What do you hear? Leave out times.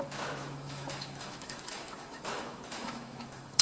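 Light metal clicks and knocks as the Massey Ferguson 135's cooling fan and its screws are handled and the fan is taken off the water pump pulley.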